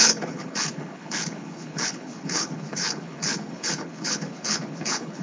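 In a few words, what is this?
ratchet wrench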